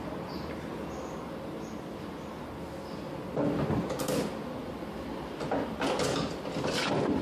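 A cat jumping up against a small wooden bedside cabinet with an open drawer: a couple of sharp knocks and scrabbles about halfway through, then a longer run of knocks, scrapes and rattling from the cat's paws and claws on the wood and drawer, loudest near the end.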